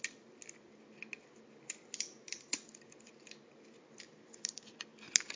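Clear plastic packaging of an iPod Shuffle crackling and clicking as fingers work the player free of it: irregular small crackles and clicks, the sharpest about five seconds in.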